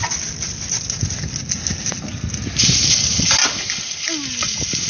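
Raw meat dropped into a hot steel wok starts sizzling suddenly about two and a half seconds in and keeps frying steadily, with a sharp metal knock against the wok about a second later.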